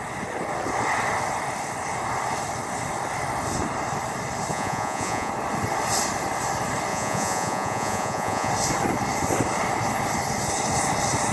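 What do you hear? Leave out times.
Claas Lexion 580 combine harvester running as it cuts wheat: a steady engine drone that grows louder as the combine draws nearer.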